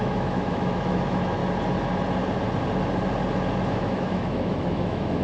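Semi truck's diesel engine running at a steady speed as the truck rolls slowly, heard from inside the cab as a steady hum with road noise.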